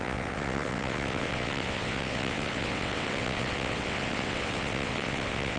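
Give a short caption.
Fast mountain stream rushing over rocks: a steady, loud wash of water that begins abruptly.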